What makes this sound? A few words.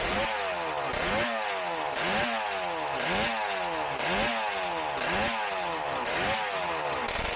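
motorcycle engine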